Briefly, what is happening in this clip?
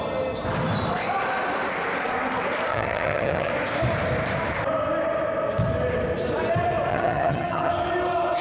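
Basketball being dribbled and bouncing on an indoor court during live play, with shouting voices, all echoing in a large gym.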